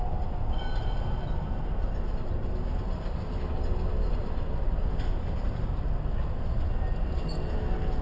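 Steady low rumble of busy street traffic, with cycle rickshaws and motor vehicles passing.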